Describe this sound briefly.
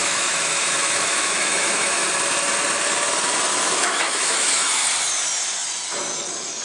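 Electric metal shears running and cutting through galvanized steel sheet.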